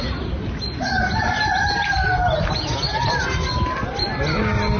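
A rooster crowing: one long call beginning about half a second in, with further calls and a wavering bleat near the end.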